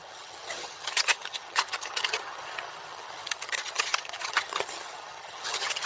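Clear plastic bag of mushroom spawn plugs crinkling and rustling in gloved hands: an irregular run of short, sharp crackles.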